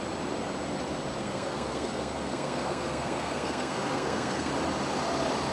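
Ride-on lawn mower's engine running steadily, heard from a distance as an even drone under a wash of background noise.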